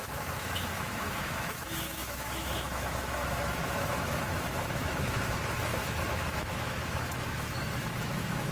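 A large steel kadai of water boiling hard on the stove: a steady bubbling hiss. Motorbike engines run close by in street traffic.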